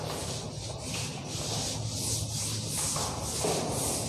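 Blackboard duster wiping chalk off a chalkboard in repeated scrubbing strokes, about two a second, with a soft knock about three and a half seconds in.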